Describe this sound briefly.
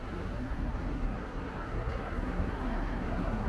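Street traffic.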